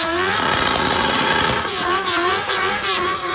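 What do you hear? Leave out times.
Motorcycle engine revved hard over and over.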